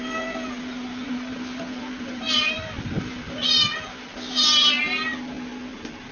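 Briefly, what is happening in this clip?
A cat meowing.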